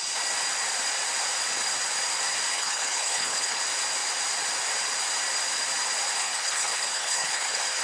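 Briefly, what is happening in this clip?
Jet engines running steadily, a loud high whine with several held tones above a hiss.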